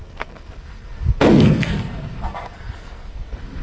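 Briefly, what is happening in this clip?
A series of rifle shots, about ten sharp cracks spread out with uneven gaps.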